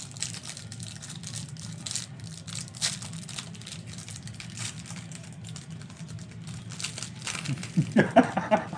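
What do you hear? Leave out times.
Clear plastic wrapper of a Panini Absolute basketball card pack crinkling and crackling as it is torn open and peeled off the cards.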